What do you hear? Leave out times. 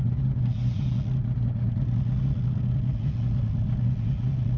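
Engine of a 20-foot Wellcraft center-console boat running steadily at an even pitch. Two brief hissing rushes come late on.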